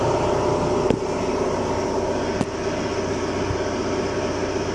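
Steady machine hum with several fixed tones, like a fan or air conditioner running, with two faint clicks about one and two and a half seconds in.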